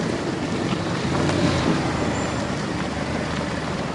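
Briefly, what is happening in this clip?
Car on the move: steady road and engine noise from a Mercedes C 250 CDi diesel saloon.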